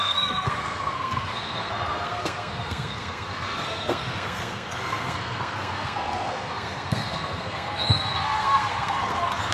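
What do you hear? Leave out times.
Volleyball being played in a large echoing hall: ball hits and bounces thumping now and then amid steady chatter and shouts from players and spectators.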